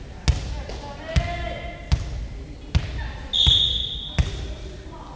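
Volleyball bounced over and over on a hardwood gym floor, a faint thud about every three-quarters of a second, as the server readies to serve. A short referee's whistle blast, which signals the serve, sounds a little past the middle.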